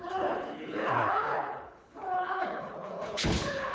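Kendo practice in a wooden-floored hall: voices ring through the room, and about three and a half seconds in comes one loud, sharp crack of a kendo attack, the stamping step on the wooden floor with the bamboo sword's strike.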